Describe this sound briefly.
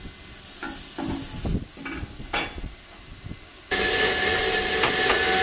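Steam hissing from Ffestiniog Railway steam locomotive No. 190 as it stands taking water.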